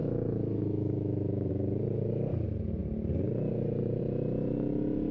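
Motorcycle engine running steadily while riding, heard from the bike itself. Its pitch dips briefly about two seconds in, then climbs again.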